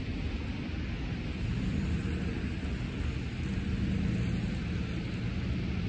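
City street traffic: a steady low rumble of passing cars, with a low engine hum coming in about one and a half seconds in.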